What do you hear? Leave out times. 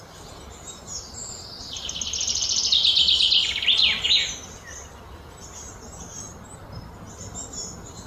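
Outdoor birdsong.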